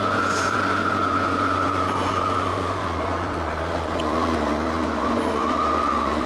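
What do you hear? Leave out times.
2005 Honda CB900F Hornet's inline-four engine running steadily under way, with wind and road noise.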